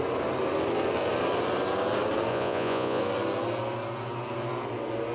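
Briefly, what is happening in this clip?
A pack of MotoGP racing motorcycles, 1000 cc four-cylinder prototypes, passing at race speed. Their engine notes overlap and keep sliding up and down in pitch as they go through the corners.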